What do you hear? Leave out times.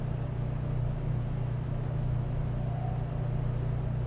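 A vehicle engine running with a steady low drone that does not change throughout.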